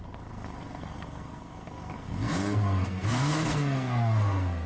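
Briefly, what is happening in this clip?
2017 Hyundai Sonata's 2.4-litre GDI four-cylinder engine, heard at the exhaust tip, idling and being revved in four rounds, each two quick blips up and back down to idle.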